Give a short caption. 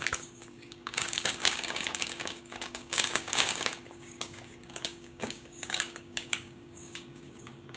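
Clear plastic bag crinkling and rustling in irregular bursts as it is handled and kinako-dusted mochi are tipped out of it into a ceramic bowl.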